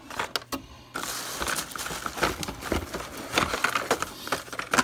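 Hot Wheels blister packs being handled and flipped through in a box: plastic blisters and cardboard backing cards rustling, crinkling and clicking against each other in a quick irregular run.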